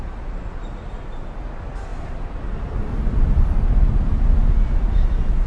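A loud, low rumbling noise with no clear pitch, swelling about three seconds in.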